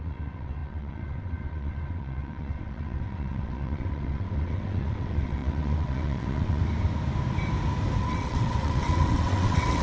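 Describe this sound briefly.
Intermodal freight train's diesel locomotives approaching.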